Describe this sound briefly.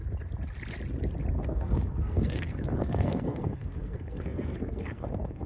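Kayak paddling: the paddle blades splash and drip water with each stroke over a low rumble.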